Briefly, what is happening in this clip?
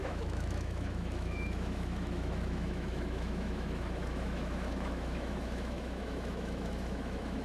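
1982 American LaFrance CTC garbage truck's diesel engine running steadily as the truck reverses slowly.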